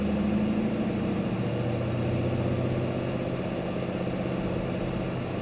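Car V8 engine running at steady low revs, heard from inside the cabin as a low drone. Its note drops about a second in, then holds.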